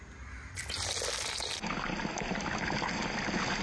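Sliced shallots tipped into hot oil in a wok, starting to sizzle and crackle loudly about a second in and frying on steadily.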